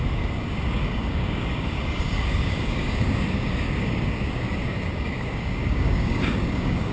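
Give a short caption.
Surf breaking on a sandy beach under steady wind noise on the microphone.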